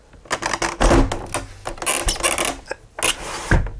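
Wooden lower sash of an Andersen 400 Series double-hung window being pushed back into its vinyl jamb track: a run of clicks, knocks and scraping. The loudest knocks come about a second in and near the end.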